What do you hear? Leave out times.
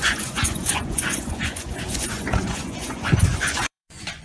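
Small dog scampering through dry fallen leaves, the leaves rustling and crunching under its paws.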